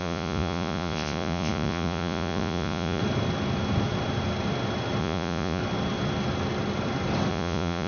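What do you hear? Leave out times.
Steady cockpit noise of a Bombardier Challenger business jet taxiing: a low engine rumble under a constant high whine, with a few short thumps from the rolling aircraft.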